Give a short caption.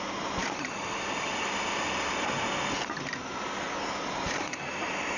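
Rotary tube filling and sealing machine running.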